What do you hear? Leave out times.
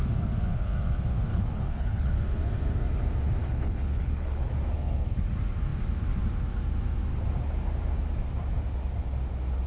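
Ram Power Wagon pickup driving slowly over a dirt and gravel track: a steady low rumble of engine and tyres.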